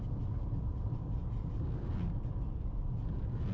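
Steady low road and engine rumble of a car on the move, heard from inside the cabin.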